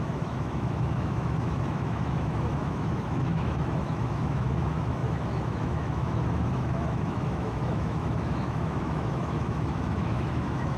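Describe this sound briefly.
Engines of a slow-moving column of military vehicles, a UAZ jeep leading armoured vehicles, running in a steady low drone that grows slightly louder as the column comes closer.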